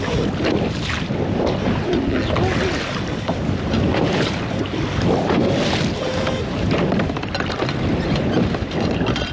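Wind rumbling on the microphone in a small boat on the water, with a few sharp knocks at irregular intervals, the loudest about a second in.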